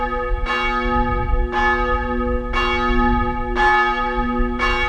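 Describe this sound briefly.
A single church-tower bell tolling, struck at a steady, even pace and ringing on between strokes, calling people to the service. A low rumble rises and falls under it.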